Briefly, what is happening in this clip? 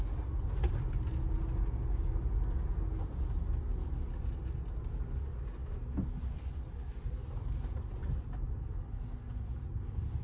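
A 2021 Ford Bronco heard from inside the cabin as it is put in gear and driven slowly.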